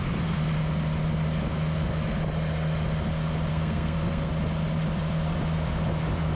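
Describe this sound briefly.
An engine running steadily throughout, with a constant pitched hum.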